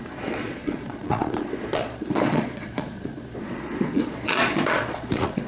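Adhesive seal sticker being peeled off a cardboard camera box, with fingers scratching and rustling on the cardboard in short irregular scrapes; the loudest rasp comes about four seconds in.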